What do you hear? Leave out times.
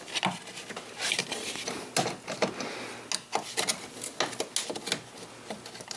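Hand tools and fingers working plastic engine-bay parts loose: irregular clicks, knocks and scraping as the clip and fasteners of the plastic sound tube are pried and pulled.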